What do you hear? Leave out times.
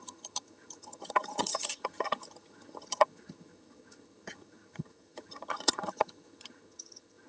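Small plastic LEGO pieces clicking and rattling as they are handled and pressed onto a brick model, in scattered clicks and short bursts of rattling.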